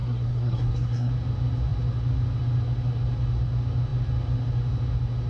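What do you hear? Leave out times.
A steady low hum and rumble, unchanging throughout, with a faint hiss over it.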